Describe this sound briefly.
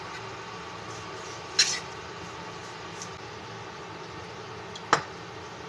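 Metal spoon clinking against a stainless steel mixing bowl while stirring sliced raw beef in its marinade: several sharp clinks at irregular intervals over a steady background hiss.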